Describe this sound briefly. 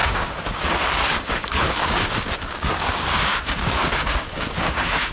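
Boots crunching through deep snow in repeated steps, with the scuffing of dogs ploughing through the snow alongside, over a low rumble of wind on the microphone.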